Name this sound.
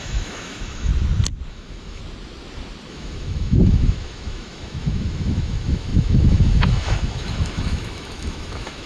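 wind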